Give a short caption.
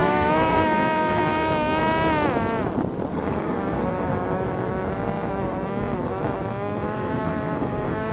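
Parrot Disco fixed-wing drone's electric motor and pusher propeller, heard from on board as a steady buzz whose pitch keeps rising and falling with the throttle.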